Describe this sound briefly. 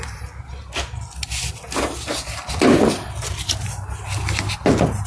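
Side cutters and pliers clicking and scraping on a fuel injector's aluminum end cap as it is pried at: scattered light metal clicks.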